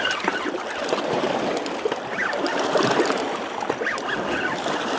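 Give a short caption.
Water splashing and lapping, a steady wash of noise with a few faint knocks.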